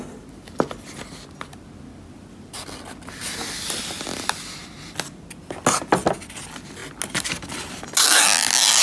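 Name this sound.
dripping water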